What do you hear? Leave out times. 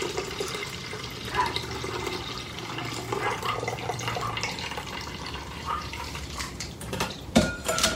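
Cucumber juice pouring and dripping through a fine-mesh strainer into a stainless steel bowl, with scattered light metal clinks of spoon, strainer and bowl.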